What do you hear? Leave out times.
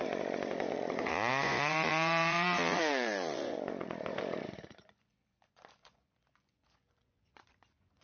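Small top-handle chainsaw.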